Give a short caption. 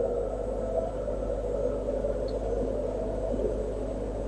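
Steady background hum and hiss of room tone, with no distinct events.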